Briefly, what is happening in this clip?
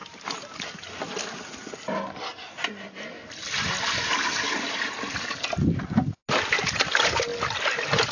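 Wet squelching and small clicks as raw lamb pieces are handled by hand.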